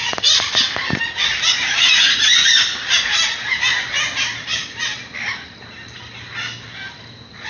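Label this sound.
bird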